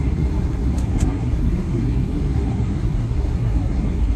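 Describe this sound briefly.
Boeing 777-300ER heard from inside the cabin during landing rollout: a heavy, steady rumble of the wheels on the runway with the GE90-115B engine winding down, a faint whine slowly falling in pitch as the jet slows.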